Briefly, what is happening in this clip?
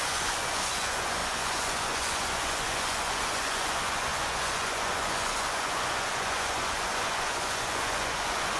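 Hurricane-force wind driving heavy rain.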